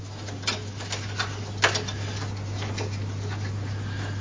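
A few light clicks and taps as a small plastic hand wheel is turned onto the lawn mower's handle bolt, over a steady low hum.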